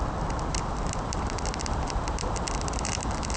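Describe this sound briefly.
Newly lit campfire tinder of dry grass and birch bark over a firelighter cube catching and crackling.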